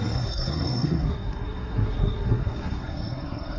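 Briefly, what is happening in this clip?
City street traffic rumbling.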